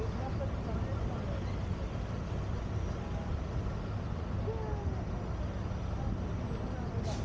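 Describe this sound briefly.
Road traffic at a city intersection: a steady low rumble of motor vehicles, with five brief, sharp hisses or clicks spread through it.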